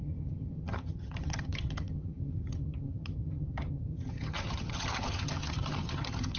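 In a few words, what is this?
plastic bag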